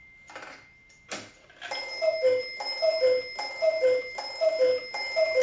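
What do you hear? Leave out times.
Black Forest cuckoo clock striking.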